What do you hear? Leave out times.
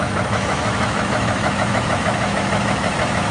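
Scania 470 hooklift truck's diesel engine running steadily, driving the hydraulics as the JOAB hook arm swings out backwards.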